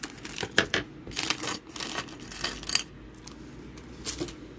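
Small hard plastic minifigure pieces dropping and clattering onto a table: a quick run of sharp clicks over the first three seconds, then one more a little after four seconds in.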